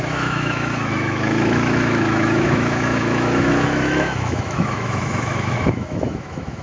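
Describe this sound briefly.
Motorcycle engine running under way as the bike is ridden.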